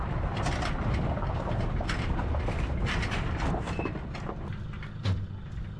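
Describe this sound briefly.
Old Jeep's engine running steadily.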